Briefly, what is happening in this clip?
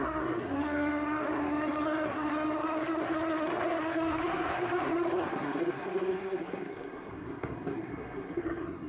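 Several ModLite race cars' engines running at racing speed around a small oval.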